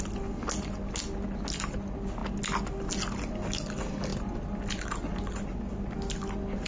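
A person biting into and chewing a toasted egg sandwich with spicy chicken: irregular crunches and sharp mouth clicks, close to the microphone.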